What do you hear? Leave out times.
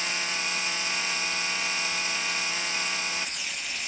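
A steady buzzing drone with many overtones and some hiss.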